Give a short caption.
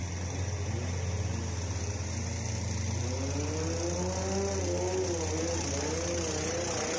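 Thai longtail boat engines running loud: a steady low drone under the rush of water.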